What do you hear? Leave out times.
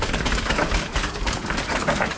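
Mountain bike clattering down a tiled concrete stairway.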